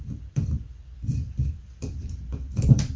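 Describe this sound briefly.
A small wire-mesh strainer knocking and scraping against the rough bark of a log.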